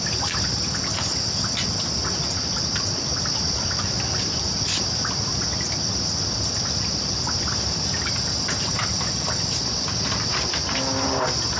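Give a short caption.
Insects chirping in a steady high-pitched chorus.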